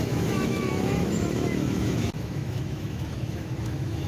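Key duplicating machine running, its motor-driven cutter cutting a copy of a key from a blank. The sound steps down a little about two seconds in.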